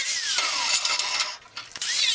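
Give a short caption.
Angle grinder with a wire wheel brushing a steel tube.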